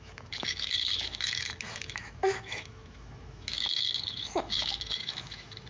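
Handheld plastic baby rattle moving in the baby's grip, giving two short bursts of rattling, about half a second in and about three and a half seconds in. A couple of brief baby vocal sounds come between them.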